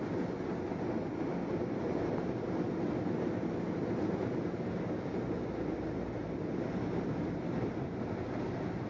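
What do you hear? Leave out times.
Steady rush of air streaming past a glider's cockpit canopy on the landing approach, heard from inside the cockpit.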